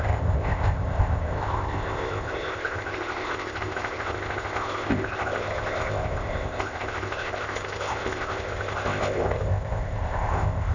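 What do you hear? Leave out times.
Farm tractor engine running under load, its revs rising and falling several times.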